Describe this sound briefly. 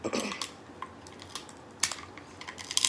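Crab leg shells being cracked and picked apart by hand: scattered sharp clicks and snaps.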